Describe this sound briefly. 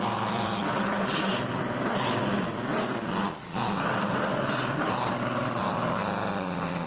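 Two small poodle-type dogs growling nonstop while tugging against each other on a plush rope toy, the play-fight growl of a tug-of-war.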